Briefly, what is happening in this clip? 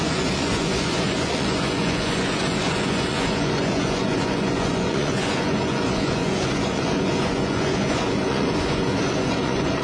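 Toilet roll and kitchen towel converting line running: a steady machine din with several constant hums.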